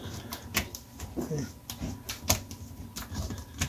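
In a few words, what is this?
dishwasher gasket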